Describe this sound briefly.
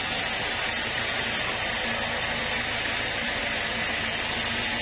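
Band sawmill blade cutting lengthwise through a large Javanese red-wood log: a loud, steady, hissing whine of the blade in the wood over the machine's drive.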